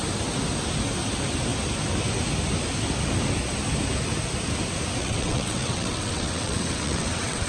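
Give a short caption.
Waterfall plunging into a pool: a steady, unbroken rush of falling water, heaviest in its low rumble.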